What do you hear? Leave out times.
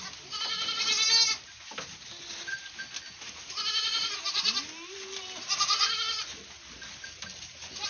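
Goats bleating again and again, several animals calling in turn with quavering, wavering bleats, some high and some lower.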